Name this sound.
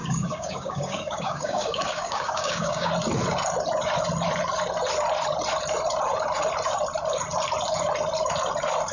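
garden hose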